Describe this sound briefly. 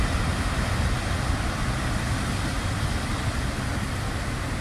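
Steady roar of heavy surf breaking on a rocky shore, a big swell running, with a deep rumble underneath.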